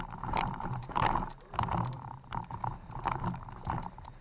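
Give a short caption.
Bicycle clattering and rattling over tree roots on a steep forest descent, a rapid irregular series of knocks and jolts over a steady low rumble.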